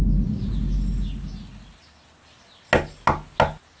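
A low rumble fades away, then three quick knocks on a door come about three seconds in.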